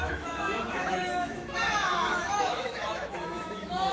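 Excited overlapping chatter of greeters' voices calling out in welcome, with one long exclamation falling in pitch about halfway through.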